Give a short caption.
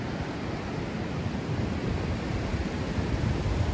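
Steady rushing of water from small cascades spilling over mossy travertine into a river pool.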